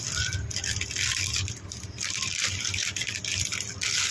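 Plastic bag crinkling and rustling in irregular bursts as maida flour is shaken out of it into a steel plate.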